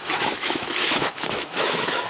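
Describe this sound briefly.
Old asphalt shingles being torn off a roof: a dense run of crackling, scraping and crunching, many small clicks and knocks, as the shingles are pried up and loose pieces are stepped on and shifted.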